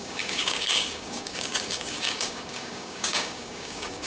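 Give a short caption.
A cleaver chopping purple sweet potato on a wooden cutting board.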